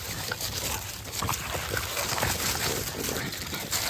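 French bulldog and pit bull puppies scuffling and playing through dry fallen leaves on grass: leaves rustling and crackling under their paws, with a few short dog vocal sounds.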